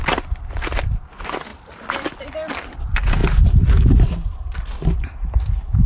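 Footsteps crunching on a gravel trail, about two steps a second, with a low rumble swelling up in the middle.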